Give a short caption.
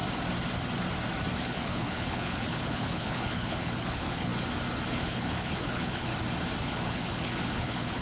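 Steady low mechanical hum with a thin constant high tone above it and a few brief faint chirps.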